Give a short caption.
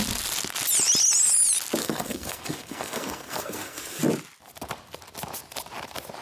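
Unboxing handling sounds: a cardboard camera box and tissue paper rustling and crinkling, with scattered knocks and a few short squeaks as a camera is lifted out and set down on a wooden table.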